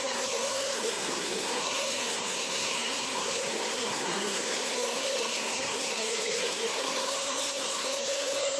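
A motor running steadily, its whine dipping and rising in pitch several times over a constant hiss.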